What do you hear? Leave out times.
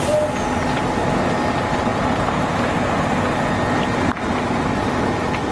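Diesel engine of a heavy six-wheel forest-fire tanker truck running steadily as it moves slowly past, with a few short air hisses now and then.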